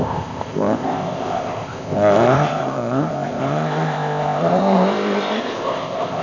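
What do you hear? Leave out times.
Rally car engine taking a chicane, its pitch rising and falling several times as it brakes and turns.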